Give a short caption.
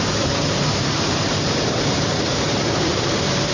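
Electric air blower running, a steady rushing of air with a faint constant whine, the kind used to inflate and hold up PVC inflatable tents.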